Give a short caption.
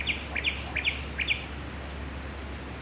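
A bird calling: one short steady note.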